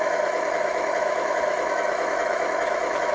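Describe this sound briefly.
Sound module of a 1/14-scale RC semi truck playing a steady idling truck-engine sound.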